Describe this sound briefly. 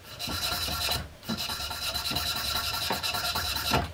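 A strip of sandpaper is pulled back and forth around a wooden hammer handle, making a steady dry rubbing sound. It runs in long stretches with a couple of short pauses.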